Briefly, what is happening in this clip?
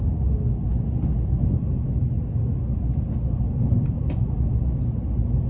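Steady low rumble of a Nozomi Shinkansen bullet train running, heard from inside the passenger cabin, with a few faint clicks.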